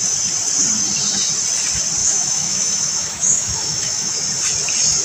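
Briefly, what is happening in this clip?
Steady, faint, high-pitched insect chirring, typical of crickets, with a few faint clicks and rustles.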